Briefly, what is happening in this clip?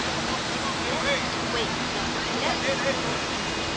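Steady rushing wind noise on the ride-mounted camera's microphone as the slingshot capsule hangs and is lowered.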